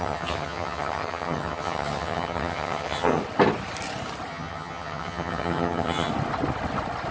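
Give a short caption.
Motorcycle engine running as the bike is ridden slowly, with wind and road noise on the handlebar-mounted microphone.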